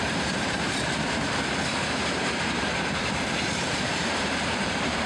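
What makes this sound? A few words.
freight train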